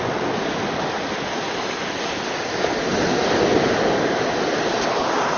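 Ocean surf washing up the beach, a steady rush of waves that swells a little louder about three seconds in.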